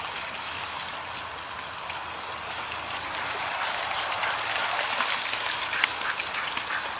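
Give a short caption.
A team of Siberian huskies running through mud and shallow puddles while pulling a cart: many quick paw footfalls and splashes that grow louder as the team comes closer.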